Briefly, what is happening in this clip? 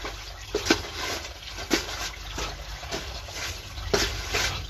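Irregular clicks, knocks and scrapes from duck feed being mixed by hand in a container, ending in a quick run of louder knocks.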